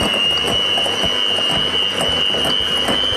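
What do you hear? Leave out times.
Electric kitchen mixer running steadily with a high motor whine that rises slightly in pitch, beating butter and sugar in a bowl.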